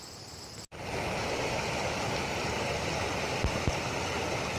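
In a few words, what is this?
river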